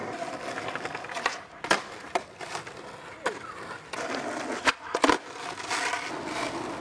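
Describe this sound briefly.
Skateboard wheels rolling over asphalt, broken by repeated sharp clacks of boards popping and landing as flatground tricks are tried.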